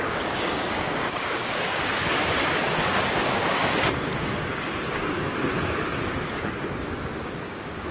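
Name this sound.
ocean waves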